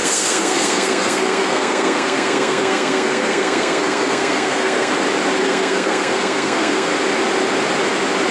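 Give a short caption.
Subway train standing in the station with its doors open, its onboard equipment giving a steady hum and hiss.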